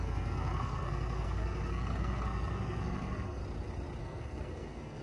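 Truck-mounted crane's diesel engine running with a steady low rumble that eases a little about three and a half seconds in.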